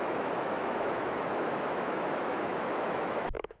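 Amateur FM radio receiver hiss: steady static that starts abruptly when the ISS station's transmission ends and the receiver is left on an empty channel. A thump near the end cuts it off, and a voice starts.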